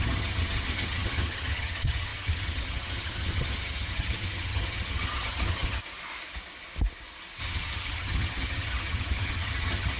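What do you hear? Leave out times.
Hornby Smokey Joe OO gauge model locomotive and wagons running around the track, with a steady running noise and a few sharp clicks from the wheels and track.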